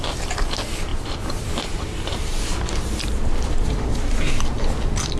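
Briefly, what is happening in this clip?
Close-miked chewing and biting of food, with irregular crunchy, wet clicks throughout.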